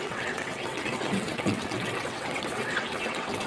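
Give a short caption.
Korma gravy of spices, yogurt and water simmering steadily in a pan with a soft bubbling sizzle as fried rui fish pieces are set into it.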